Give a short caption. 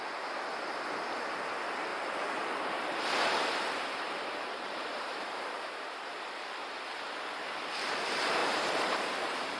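Surf breaking and washing up a sandy beach, the rush of water swelling with each breaker.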